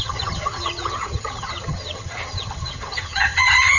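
A flock of free-range chickens clucking and chirping as they feed, many short falling calls overlapping. Near the end a rooster starts a loud, drawn-out crow.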